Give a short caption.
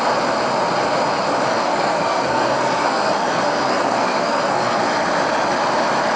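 Bernzomatic BZ8250HT propane hand torch turned up full and firing into a small insulated pipe furnace: a loud, steady rushing flame noise, heating a crucible of metal to melting.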